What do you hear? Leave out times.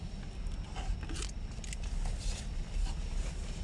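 Plastic wiring-harness connectors and cables being handled behind a car dashboard, with scattered small clicks and rattles over a steady low hum.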